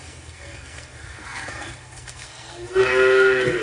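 A Jersey cow mooing once, a single steady call of about a second near the end.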